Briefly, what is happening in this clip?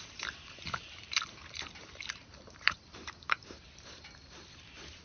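Piglet chewing banana from a hand: a long run of faint, irregular clicks from its mouth.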